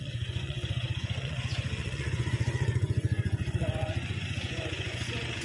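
Motor vehicle engine running with a steady low pulsing rumble that grows louder toward the middle and then eases off.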